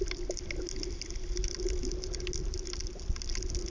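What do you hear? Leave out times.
Underwater sound in shallow reef water: a steady wash of water noise over a low hum, scattered with many faint crackling clicks.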